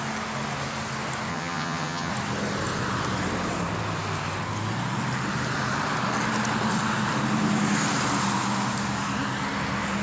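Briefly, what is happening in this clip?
Steady road traffic.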